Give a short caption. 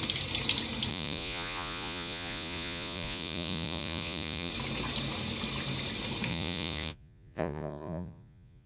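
Water tap running into a sink.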